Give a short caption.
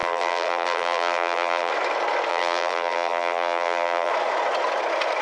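Miniature ride-on railway train rolling along garden track: steady rattling and clattering of the wagon wheels on the rails.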